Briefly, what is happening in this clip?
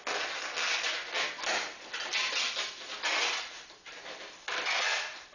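A long latex modelling balloon squeaking and rubbing in the hands as it is bent and twisted.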